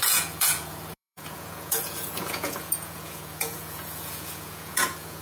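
Steel ladle clinking and scraping against a stainless-steel kadhai as it stirs boiling sugar syrup, a scattering of separate knocks over several seconds. The syrup is still cooking and has not yet turned lightly sticky.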